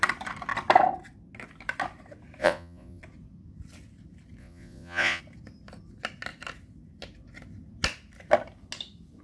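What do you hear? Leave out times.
Large plastic Mega Bloks building blocks clattering and knocking as they are handled and pressed together, in irregular clicks.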